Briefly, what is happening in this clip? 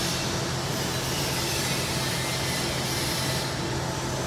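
Automatic double-wire chain link fence machine running as it weaves diamond mesh.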